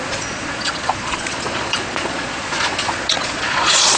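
A person eating stir-fried squid, with wet chewing and smacking clicks at the mouth. Near the end comes a louder slurp as a piece is sucked off the chopsticks.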